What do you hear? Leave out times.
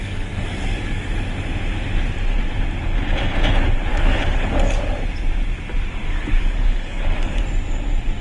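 Riding noise from a Honda motor scooter on the road: steady wind and road rumble with the scooter's engine and passing traffic.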